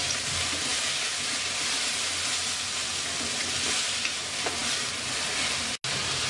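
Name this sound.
frying vegetables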